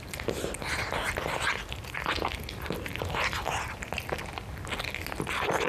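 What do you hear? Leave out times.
Cat eating greedily.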